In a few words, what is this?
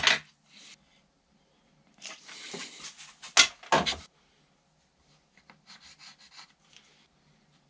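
drill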